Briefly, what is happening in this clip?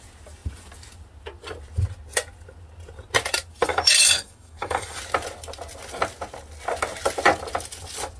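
Dishes and utensils being handled on a table: a scatter of light clinks and knocks.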